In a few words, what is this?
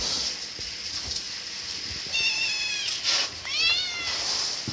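cat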